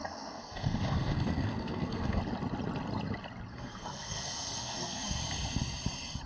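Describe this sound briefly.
Scuba regulator breathing underwater, heard close up in a slow cycle.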